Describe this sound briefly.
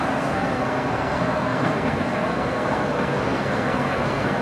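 Steady city traffic noise, with a Metra diesel commuter train approaching slowly along the tracks.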